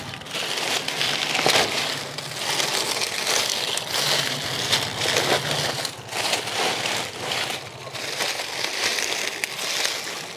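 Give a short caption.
Dry leaves crackling and crunching as they are crumpled and handled, a continuous stream of crisp rustles.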